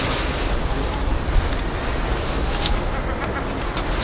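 A few light clicks from handling a Mamiya RB67 medium-format film camera, with a sharper click about three quarters of the way through and another near the end, over a steady low background rumble.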